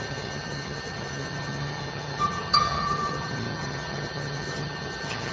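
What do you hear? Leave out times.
Steady low electrical hum.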